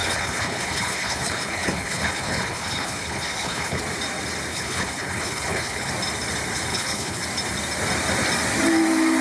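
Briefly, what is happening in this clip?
Rumble and clatter of a ride train pulled by a Shay geared steam locomotive, heard from an open car.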